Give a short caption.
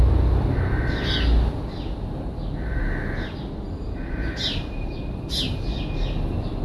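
Small birds chirping, many short high calls scattered irregularly, over a low steady rumble.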